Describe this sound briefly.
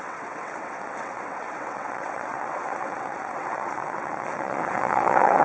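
Steady outdoor rush of distant road traffic.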